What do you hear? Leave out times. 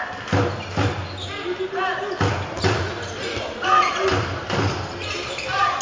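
Handball bouncing on a sports-hall floor as it is dribbled and passed, a run of short thuds at irregular spacing, with players and spectators calling out in the hall.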